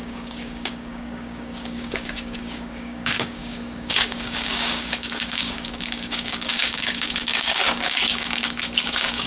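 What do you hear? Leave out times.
Foil trading-card packs being handled and torn open: scattered ticks and rustles of cards and wrapper.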